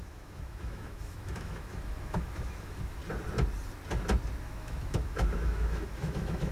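Blaupunkt in-dash six-disc CD changer mechanism running, with motor whirring and a string of irregular clicks and knocks over a low rumble. It is cycling after a CD Mech Error repair, sounding like it is checking the platters one at a time or aligning its gears.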